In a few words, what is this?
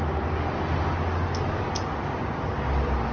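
clamp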